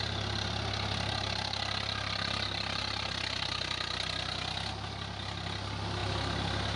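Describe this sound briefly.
Swaraj 855 FE tractor's three-cylinder diesel engine running steadily while it drives a rotavator through wet soil.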